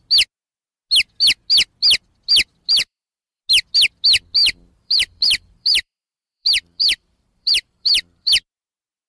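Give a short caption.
A chicken chick peeping: about two dozen loud, high, short peeps, each sliding down in pitch, given in quick runs of two to five.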